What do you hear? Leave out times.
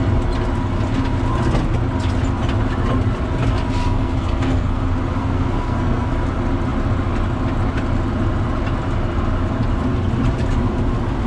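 John Deere 7600 tractor's six-cylinder diesel engine running steadily under load while pulling a mower, heard from inside the cab, with scattered light clicks and rattles.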